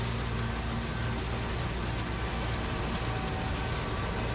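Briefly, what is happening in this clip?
Older John Deere combines harvesting, their engines and threshing machinery running steadily.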